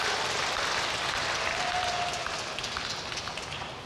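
Congregation applauding, a dense patter of many hands clapping that gradually fades away.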